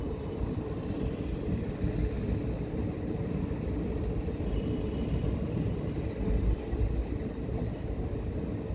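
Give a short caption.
Passenger train running, heard from an open coach doorway: a steady rumble of the coaches and wheels on the rails.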